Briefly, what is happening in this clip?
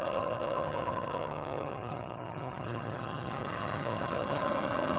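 Sur-Ron electric dirt bike riding on wet pavement: its motor whines.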